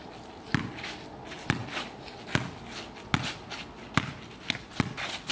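Basketball being dribbled on pavement: a steady run of bounces, a little under one a second, coming quicker near the end.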